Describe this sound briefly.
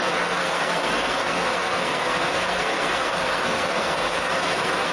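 Steady, even hiss-like noise with no distinct events.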